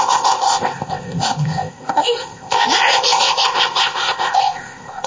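Baby giggling hard in quick, repeated laughs, in two long bouts: one at the start and another from about two and a half seconds in.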